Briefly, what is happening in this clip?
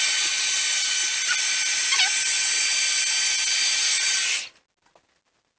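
Babyliss Big Hair rotating hot-air brush blowing: a steady rush of air with a high motor whine.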